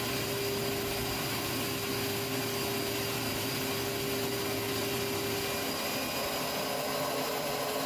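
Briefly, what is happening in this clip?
Carpet-cleaning extraction machine's vacuum running steadily as its hose-fed wand is worked over a mattress.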